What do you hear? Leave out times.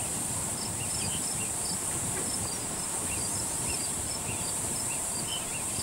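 A steady chorus of insects.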